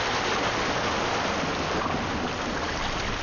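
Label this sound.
wind and water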